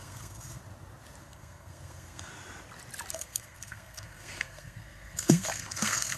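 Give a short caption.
Lake water sloshing and lapping in the shallows.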